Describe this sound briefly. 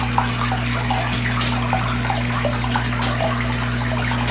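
Aquarium filter running: a steady low hum, with water bubbling and trickling in small, irregular ticks and drips.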